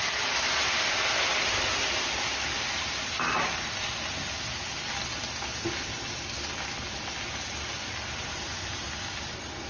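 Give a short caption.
Yardlong beans and ground pork sizzling as they are stir-fried in a metal wok.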